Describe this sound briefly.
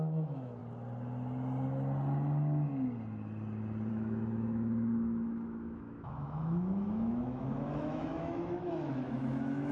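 BMW M4's S58 twin-turbo inline-six, with aftermarket downpipes, midpipe and intakes and its exhaust valves held open, accelerating hard through the gears on several separate pulls. The pitch climbs steeply and drops back at each upshift.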